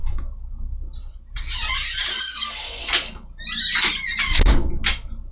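A door being opened and shut: a swish of movement, then a loud thump as it closes, just before four and a half seconds in, followed by a latch click.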